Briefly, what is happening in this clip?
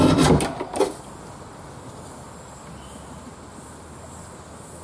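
Small antique desktop board shear with a freshly sharpened blade, its lever blade pulled down through a sheet of board.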